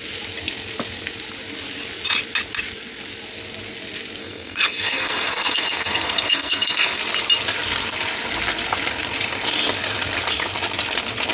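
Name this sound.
frying egg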